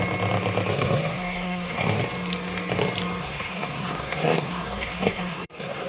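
Electric hand mixer running steadily, its twin beaters whisking thin cocoa cake batter in a plastic bowl as baking powder is mixed in. The hum cuts out for an instant near the end.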